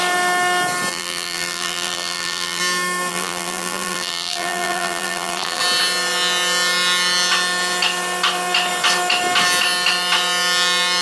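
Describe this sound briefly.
Jointer running, its spinning cutterhead planing the edge of a wooden slab fed by hand along the fence: a steady motor whine with the hiss of cutting.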